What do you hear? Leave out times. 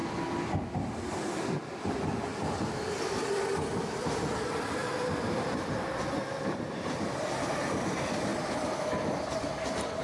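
Electric trains on a four-track line. First a Tokyo Metro 10000 series runs with a steady motor whine. After a brief cut, a Toei 6300 series approaches with a whine rising in pitch and a few sharp clacks over the rail joints.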